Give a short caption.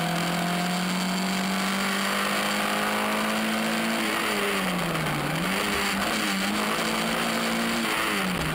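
Suzuki Swift GTi twin-cam four-cylinder engine in a Corsa-bodied sprint car, driven hard and revving up and down through gear changes and lifts.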